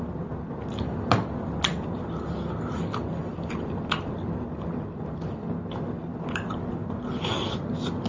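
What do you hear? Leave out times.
Chewing, with scattered sharp clicks of sea snail shells and a toothpick against a plate as the snail meat is picked out and eaten. A steady low hum runs underneath.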